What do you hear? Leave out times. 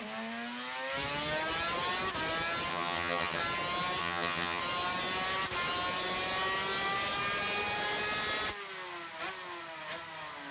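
Suter MMX 500's 576 cc two-stroke V4 engine running hard on a dyno.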